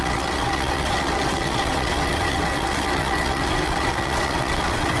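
Another truck's engine idling steadily: a low rumble with a thin steady whine above it.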